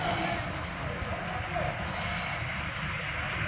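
Road traffic ambience: a steady noise of vehicles going by, with faint voices in the background.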